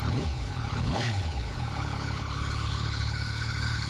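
Yamaha Tracer 900 GT's three-cylinder engine breathing through an Akrapovic aftermarket exhaust, idling in neutral. A single throttle blip rises about half a second in, peaks about a second in and falls back to a steady idle.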